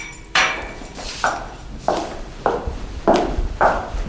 Braunschweig Amtsgericht, Gang im Gefängnistrakt, rec 2004